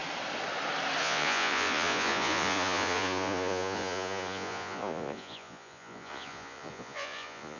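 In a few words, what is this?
bus engine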